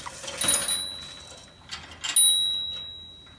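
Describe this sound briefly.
A small stainless steel bird-toy bell rung again and again by a conure's beak knocking its ball clapper: about a dozen bright, high dings at irregular intervals, each ringing briefly and fading. Scratchy clatter comes in among the later strikes.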